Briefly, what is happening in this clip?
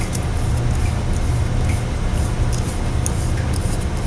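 Steady low room hum and hiss, with light plastic clicks and scrapes as the slotted protective sleeve of a Hanna multiparameter water-quality probe is handled and unscrewed.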